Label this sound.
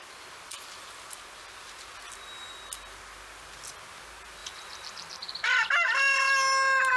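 rooster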